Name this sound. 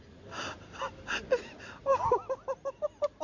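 laughter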